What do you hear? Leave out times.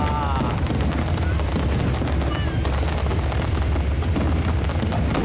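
Aerial fireworks going off in a continuous barrage of booms and crackles.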